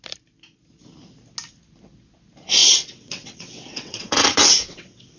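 Lock picks and small metal tools being handled and set down on a workbench: a few light clicks, then two short scrapes about two and a half and four seconds in.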